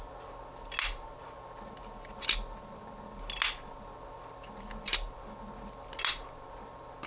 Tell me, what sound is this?
Sound effects > Objects / House appliances
A tiny metal door opening and closing.